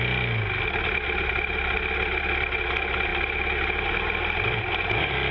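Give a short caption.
Yamaha YFZ 450R quad's single-cylinder four-stroke engine running hard as it is ridden, heard close up from the rear grab bar. The revs rise and fall repeatedly.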